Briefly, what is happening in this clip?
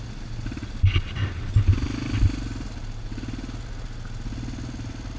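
ATV engine running steadily while the quad drives along a dirt trail.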